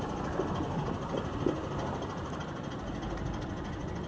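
Steady outdoor background noise with the low hum of an idling vehicle engine. A couple of faint short sounds come about half a second and one and a half seconds in.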